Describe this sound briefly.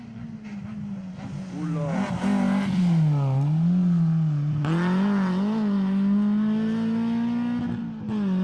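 Rally car engine at full throttle along the stage, its pitch climbing through the gears.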